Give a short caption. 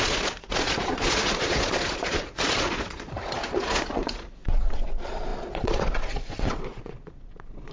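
Thin plastic takeout bags crinkling and rustling in bursts as food is unpacked, with a paperboard takeout box being opened and a few sharp knocks.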